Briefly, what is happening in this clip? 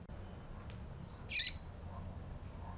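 Female double-collared seedeater (coleiro) peeping.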